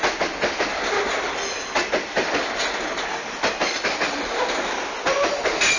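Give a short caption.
Grain hopper wagons of a freight train rolling past right beside the track: a continuous rumble of wheels on rail with repeated clickety-clack, the wheels striking in quick groups as each wagon's wheelsets cross the rail joints.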